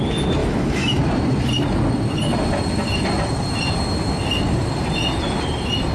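Freight cars of a slow-moving train rolling past, wheels rumbling steadily on the rails, with short high squeals from the wheels repeating about every half second.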